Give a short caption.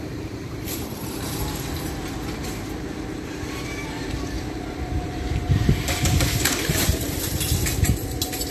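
A motor vehicle drives past over the level crossing.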